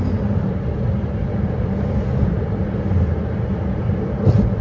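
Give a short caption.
A car driving steadily along a highway: an even low rumble of engine and tyres on the road.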